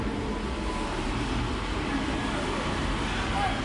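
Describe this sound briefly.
A steady din of car engines and crowd chatter as show cars drive slowly past.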